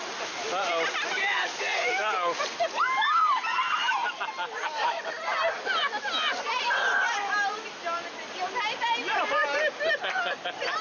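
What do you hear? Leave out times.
Churning white water rushing and splashing around a river-rapids ride raft, a steady hiss throughout. Riders' voices call out over the water.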